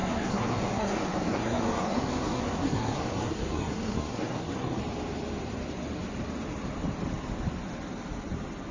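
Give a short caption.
Indian Railways WAG-9 electric locomotive running past on its own.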